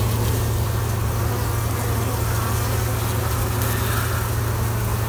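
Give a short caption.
Honeybee colony on an opened hive humming steadily.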